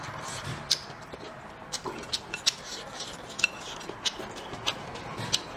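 Close-up eating sounds: wet chewing and smacking clicks from the mouth, mixed with wooden chopsticks clicking against a ceramic bowl, in irregular sharp ticks a few times a second.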